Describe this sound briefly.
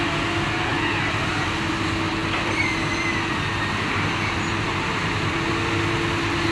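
Komatsu hydraulic crawler excavator working: its diesel engine runs steadily under load with a continuous tone over it while it swings a bucket of ditch mud to a dump truck and back.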